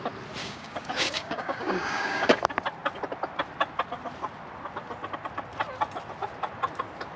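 Chickens clucking as they go after a bunch of radish greens tossed onto straw bedding. There is a rustle of leaves about one and a half seconds in, then many short, sharp taps.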